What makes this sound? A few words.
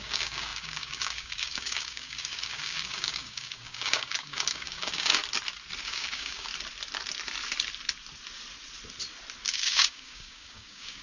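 sizzle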